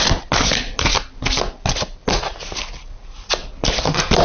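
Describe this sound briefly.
Tarot cards being shuffled by hand: a run of soft, irregular card clicks and slaps.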